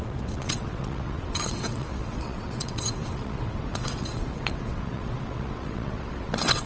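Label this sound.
ladle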